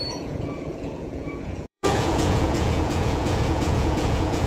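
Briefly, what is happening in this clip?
BR Class 24 diesel locomotive's engine running as it hauls a train of goods wagons slowly past, the wagons' wheels rolling over the rails.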